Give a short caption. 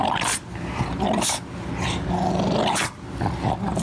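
French bulldog growling in short bursts as it chews a toy, with frequent sharp clicks throughout.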